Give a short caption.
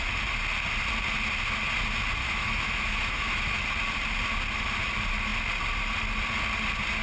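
BMW Z4 Coupé driving at steady road speed, heard through a camera mounted on the outside of the car.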